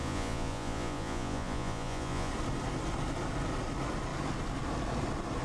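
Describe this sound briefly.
Steady road and engine noise inside a moving vehicle's cabin, a constant low-heavy hum with no changes.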